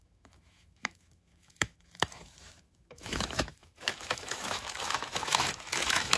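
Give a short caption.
Plastic MRE ration packaging crinkling and rustling as it is handled, in spells.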